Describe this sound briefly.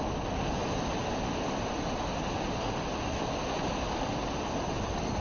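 Steady rushing of a flood-swollen river running high and fast after a typhoon.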